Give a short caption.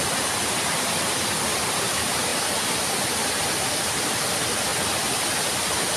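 Steady, even rush of flowing water from the mountain stream and waterfall.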